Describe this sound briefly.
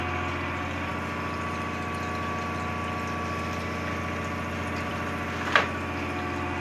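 Steady, unchanging hum of shipboard machinery running.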